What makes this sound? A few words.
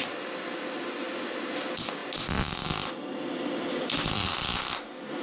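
MIG welder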